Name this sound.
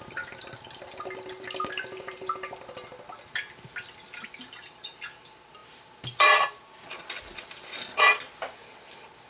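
pouring liquid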